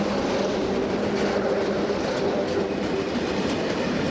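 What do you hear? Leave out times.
Two LDE2100 diesel-electric locomotives with Sulzer engines working hard at the head of a freight train, getting louder as they approach.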